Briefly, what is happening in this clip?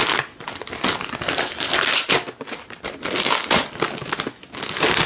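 Shiny silver-striped gift wrapping paper being torn and crumpled by hand, in a run of irregular rustling, ripping bursts with short pauses between.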